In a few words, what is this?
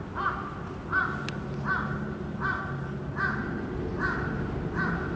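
crow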